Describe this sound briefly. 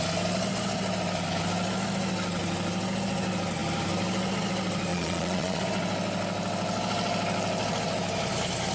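Supercharged, fuel-injected V8 of a 1957 Chevy pro street car idling with a slightly uneven lope.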